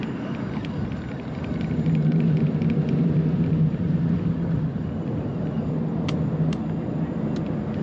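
A low, steady engine drone that grows louder about two seconds in, with a few sharp clicks near the end.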